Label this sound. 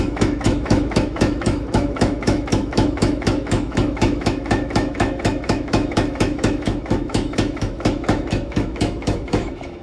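power hammer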